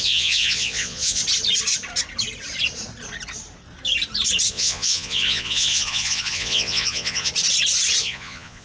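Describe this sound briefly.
Caged budgerigars and cockatiels chirping and chattering in dense, overlapping bursts, with short lulls a few times.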